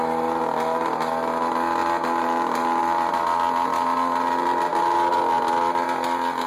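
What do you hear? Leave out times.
Carbureted 115 hp Mercury outboard motor running at fast idle just after a cold start, fed by garden-hose flushing water.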